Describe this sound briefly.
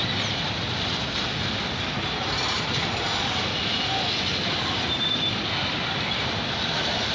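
Empty bauxite wagons of a freight train rolling past.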